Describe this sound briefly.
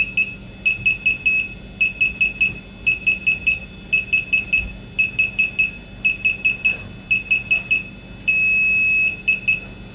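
DJI Phantom 3 Professional remote controller beeping during its firmware upgrade: quick clusters of three or four high beeps, repeating again and again.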